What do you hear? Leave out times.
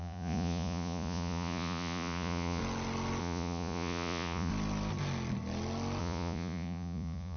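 Bagger motorcycle doing a burnout: the engine is held at high revs and drops and climbs again several times as the rear tyre spins on the stage.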